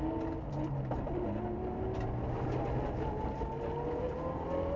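Mitsubishi Lancer Evolution rally car's turbocharged four-cylinder engine at speed, heard from inside the cabin, its note climbing and dropping several times as the driver works through the gears. Scattered sharp ticks sound over it.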